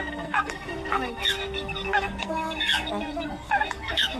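A flock of Eurasian coots calling over one another: quick, sharp, high notes several times a second over lower, drawn-out nasal calls that hold or slide up and down in pitch.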